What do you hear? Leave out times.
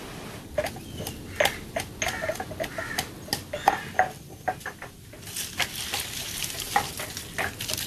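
Stone pestle pounding and grinding in a stone mortar, crushing ingredients by hand, with irregular sharp knocks.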